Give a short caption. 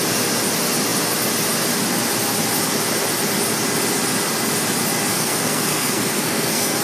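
Oxy-fuel cutting torch running steadily, the oxygen jet hissing as it burns through the steel plate.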